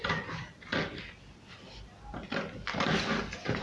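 Scissors cutting through a paper pattern sheet: a handful of short, crisp snips at irregular intervals, with a quieter gap around the middle.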